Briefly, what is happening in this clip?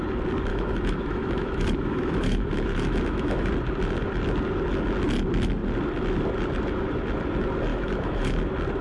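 Wind rushing over a bike-mounted camera's microphone at about 45 km/h, with road and tyre noise underneath, loud and steady throughout. Frequent sharp clicks and knocks punctuate it as the bike rides over the road surface.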